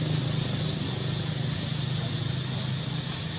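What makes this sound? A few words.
vehicle engine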